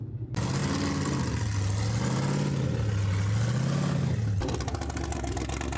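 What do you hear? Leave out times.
Pickup truck engines revving up and down again and again over a loud hiss.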